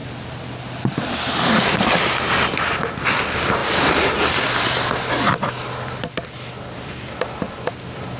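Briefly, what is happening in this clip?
A person crawling through a crawl space: rustling and scraping against the ground in two stretches, with a dozen or so sharp knocks and taps scattered throughout.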